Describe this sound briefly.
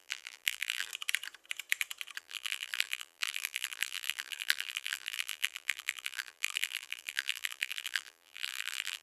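Fast, continuous typing on a Kage SE mechanical keyboard with stock Cherry MX Hyperglide Brown tactile switches, an aluminum plate, O-ring mounting and PBT keycaps.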